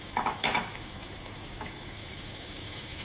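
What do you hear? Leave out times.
Mackerel fillets sizzling in olive oil in a steel frying pan: a steady hiss with scattered crackles and pops.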